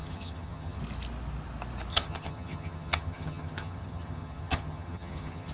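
Wet flour dough being squeezed and kneaded by gloved hands in a stainless steel bowl, with soft squishing and a few sharp clicks, the loudest about one and a half seconds in.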